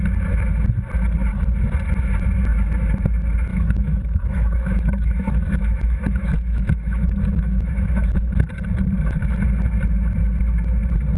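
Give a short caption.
Downhill mountain bike running fast over a dirt forest trail: constant rattling, clicks and knocks from the bike and its mounted camera over roots and stones, under heavy wind noise on the microphone.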